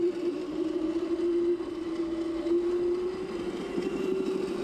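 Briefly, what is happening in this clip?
The electric motor of a Razor Crazy Cart ride-on kart whining steadily as it drives along.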